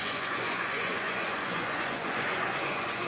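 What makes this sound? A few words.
model train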